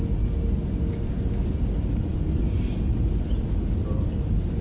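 Airbus A320 cabin noise on final approach: the steady low rumble of the engines and rushing air heard from a window seat over the wing, with a faint steady hum running through it.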